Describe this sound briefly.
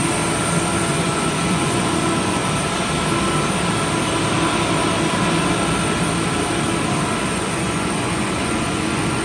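Steady drone of a bank of large supercritical CO2 extraction machines running together, with several constant tones mixed into the even machine noise.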